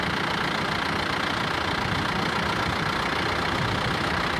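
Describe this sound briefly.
Steady engine and road noise of a vehicle driving along a paved road.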